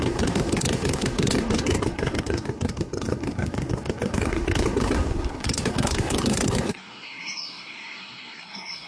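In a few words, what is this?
tractor engine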